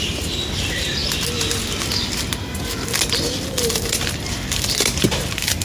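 Hand pruning shears snipping through leafy herb stems: a run of sharp clicks about a second apart, starting about halfway through.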